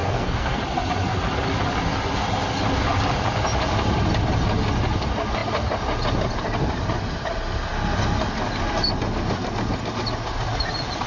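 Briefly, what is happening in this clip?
Komatsu crawler bulldozer working: the diesel engine runs steadily under load while the steel tracks clank and rattle.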